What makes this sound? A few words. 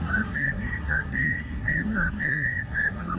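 whistling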